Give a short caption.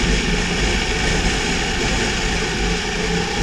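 Onboard sound of a racing rental kart: its engine running hard continuously, pitch rising and falling through the corners, under a dense mechanical rattle.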